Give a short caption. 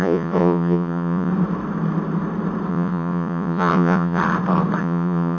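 A man's voice speaking in a few short phrases separated by pauses, over a steady low hum and hiss that runs throughout.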